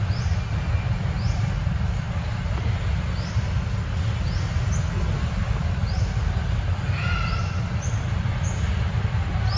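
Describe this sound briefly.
Forest ambience: a steady low rumble.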